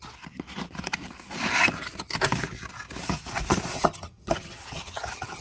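Hands opening a small cardboard box: the tuck flap is pulled free and the lid folded back, with irregular scrapes, rubs and taps of cardboard.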